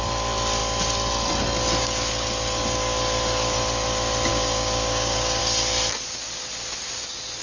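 MIG welding arc running steadily, a continuous crackling hiss as the wire-feed gun lays a bead on the trike's seat bracket.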